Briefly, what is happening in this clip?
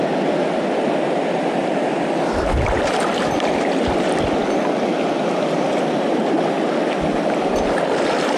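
Steady rushing of a mountain trout river flowing over stones, with a few brief louder bursts of noise scattered through it.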